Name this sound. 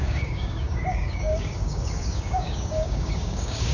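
cuckoo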